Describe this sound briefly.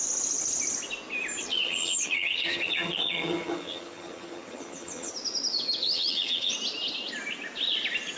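Birds chirping and singing, many short calls overlapping, with a high buzzing trill at times.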